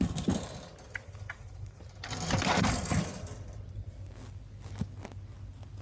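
Rustling and crackling of litter and hay in a pet's cage as the animal moves about in its litter tray, with scattered small clicks. The loudest rustle comes about two and a half seconds in.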